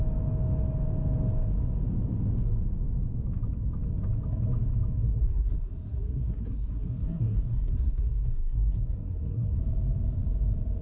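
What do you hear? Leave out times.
The 1.5-litre naturally aspirated petrol engine of a GAC GS3 pulling under load uphill, its pitch rising steadily.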